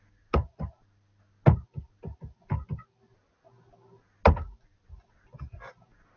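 Irregular clicks and light knocks, a few in quick pairs, the loudest about four seconds in, over a faint steady low hum in a small room.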